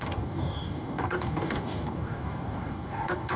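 A few faint metallic clicks from two combination wrenches levered on the serpentine belt auto-tensioner's 17 mm bolt to release belt tension: one about a second in, then two close together near the end.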